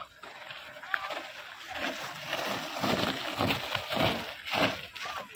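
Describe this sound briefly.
Mountain-bike tyres crunching and sliding over loose volcanic sand and gravel, growing louder as the rider comes down the slope and pulls up close.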